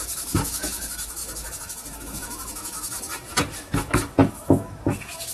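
Fingertip rubbing and dabbing charcoal into drawing paper, faint, with a quick run of short strokes starting about three seconds in.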